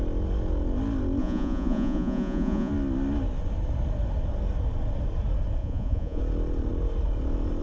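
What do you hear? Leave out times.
Dirt bike engine running as the bike is ridden, its pitch rising and falling with the throttle, over a steady low rumble.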